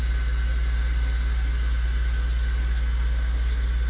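Steady low electrical hum with a faint hiss from a powered-on laser refurbishing machine standing idle, not firing.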